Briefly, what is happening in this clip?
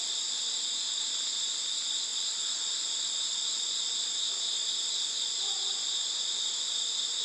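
Steady chorus of crickets and other insects, several high trilling pitches layered together.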